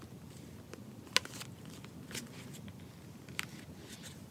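Leather traveler's notebook covers being handled and opened: faint rustling of leather and paper, with a few soft taps and clicks, the sharpest about one and a half seconds in.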